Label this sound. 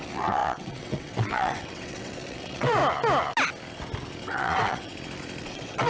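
knife stab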